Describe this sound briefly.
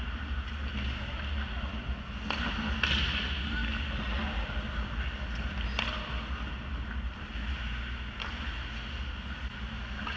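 Ice hockey play on an indoor rink: skates scraping across the ice under a steady low arena rumble.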